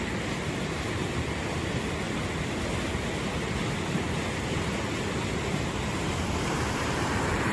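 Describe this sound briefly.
Floodwater of the overflowing Salgado River rushing and churning over a concrete weir, a steady noise of fast water.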